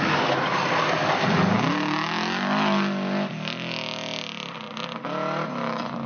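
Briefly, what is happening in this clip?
Rally cars passing one after another at full throttle: a Subaru Impreza, a BMW 3 Series coupe and a Toyota GR Yaris. Each engine revs up and drops back repeatedly through gear changes.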